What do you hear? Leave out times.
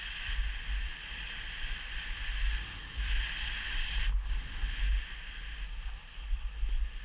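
Wind rushing over the microphone of a skier's action camera and skis hissing through powder snow on a descent, with irregular low buffeting thumps throughout.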